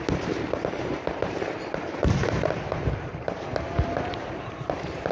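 Aerial fireworks bursting: an irregular run of sharp bangs and cracks, with a deeper, heavier boom a little past one and a half seconds in.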